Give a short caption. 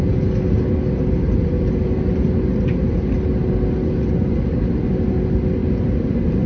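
Cabin noise inside an Airbus A320neo: a steady low rumble of the engines and airflow with a constant hum, unchanging throughout.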